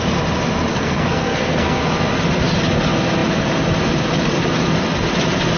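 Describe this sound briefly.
Kubota DC-105X combine harvester running steadily while it crawls slowly through the rice and cuts: its engine and harvesting machinery make a continuous, unchanging noise.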